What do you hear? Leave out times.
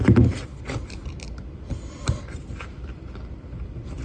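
Metal parts handled on a workbench.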